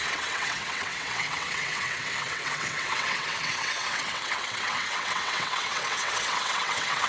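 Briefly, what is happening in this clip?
Battery-powered TrackMaster toy train engines running on plastic track: the steady whir and rattle of their motor gearboxes and wheels.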